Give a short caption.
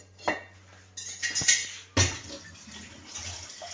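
Dishes knocking and clinking a few times.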